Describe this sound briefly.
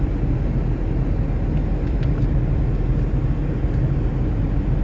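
Steady low rumble of a parked car with its engine running, heard inside the cabin.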